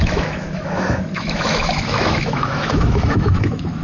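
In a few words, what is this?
fish splashing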